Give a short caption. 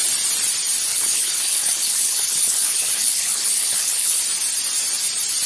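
An aluminium pressure cooker's weight valve whistling.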